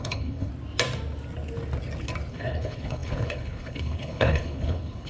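Metal spoon stirring a wet, oily sauce in a ceramic bowl, scraping and swishing around the bowl, with a few sharp clinks of spoon on ceramic, the loudest about half a second in and near the end.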